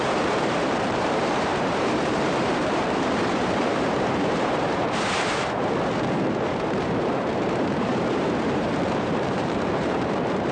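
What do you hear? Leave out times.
Steady wind rush over the microphone of a camera mounted on a moving vehicle at road speed.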